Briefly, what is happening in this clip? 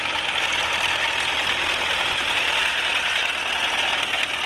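Antique farm tractor engines running steadily under load as they pull plows and tillage implements through soil.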